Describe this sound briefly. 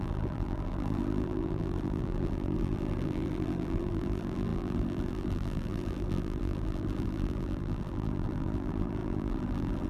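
Car engine under hard track driving, heard from inside the cabin over heavy road and wind rumble; the engine note rises and falls as the car accelerates and slows.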